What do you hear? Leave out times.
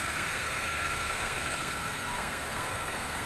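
Band sawmill running and cutting mango wood: a loud, steady high hiss with a constant whine in it, its tone shifting a few times as boards are fed through the blade.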